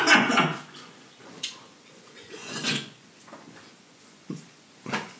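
A man drinking from a soda can: a short louder sound at the start, then quiet swallowing with a few small clicks of the can and mouth.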